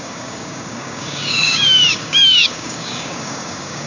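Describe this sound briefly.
Bird calls.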